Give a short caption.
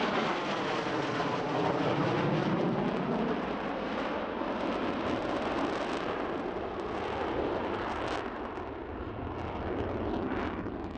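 Jet noise from an F/A-18 fighter's twin engines during low display passes.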